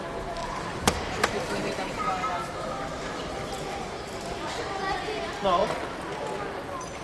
Ocelářská Praha, Česká republika - lezecká stěna BigWall
inside the climbing center
Praha-Praha, Czech Republic, 9 October 2014, 16:15